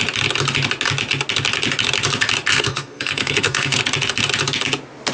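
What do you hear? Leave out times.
Typing on a Vortex Pok3r 60% mechanical keyboard with Cherry MX Black linear switches. A few separate keystrokes come first.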